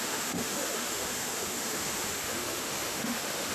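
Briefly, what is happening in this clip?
Kapildhara waterfall on the Narmada river: water falling onto rocks, a steady rushing hiss.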